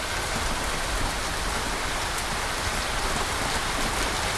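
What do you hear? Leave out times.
Steady rain falling, with faint ticks of individual drops.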